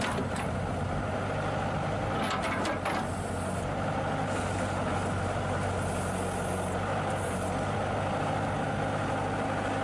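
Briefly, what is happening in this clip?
Bobcat S185 skid steer's diesel engine running steadily while the Bobcat 607 backhoe attachment is worked through its hydraulic controls.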